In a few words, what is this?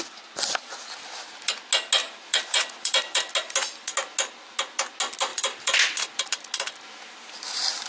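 metal tapping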